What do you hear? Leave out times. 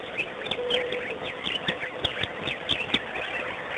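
Small birds chirping.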